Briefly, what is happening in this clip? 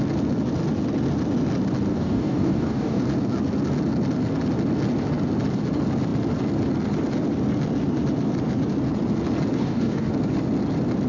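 Airbus A330-300 heard from inside the passenger cabin on the takeoff roll.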